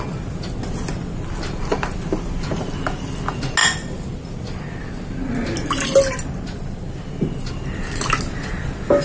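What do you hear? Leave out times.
A metal spoon stirring thick idli batter in a glass bowl: faint wet mixing with scattered clinks and taps of spoon on glass.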